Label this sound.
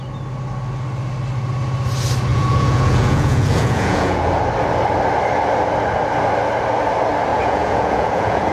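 freight train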